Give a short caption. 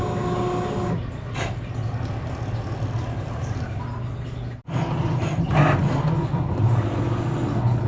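Cricut Maker 3 cutting machine running a cut in vinyl: its motors whir as the blade carriage moves back and forth and the rollers feed the mat, over a steady hum with occasional clicks.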